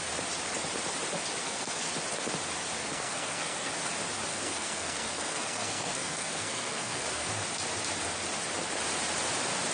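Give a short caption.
Steady rain falling, a dense even hiss with now and then a single louder drop striking close by.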